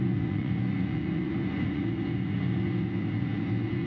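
Boeing 747-400's General Electric CF6 turbofan engines running at climb power just after takeoff, heard from inside the passenger cabin: a steady roar with several constant hums and a faint high whine.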